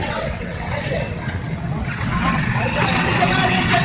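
Several voices talking at once over a steady low rumble of street traffic and engines.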